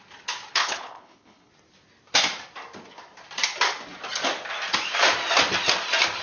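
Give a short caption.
Nerf blaster battle noise: scattered sharp clicks and knocks as blasters are primed and fired and players scramble about.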